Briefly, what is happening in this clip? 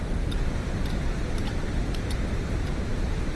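Small, irregular metallic clicks of hand wrenches working the bolts of a rear disc brake caliper, over a steady low rumble.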